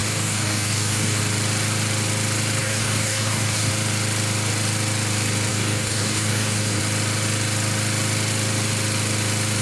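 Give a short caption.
Briggs & Stratton single-cylinder four-stroke lawn mower engine running, not yet fully warm.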